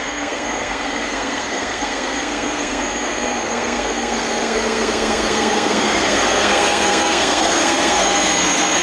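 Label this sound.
train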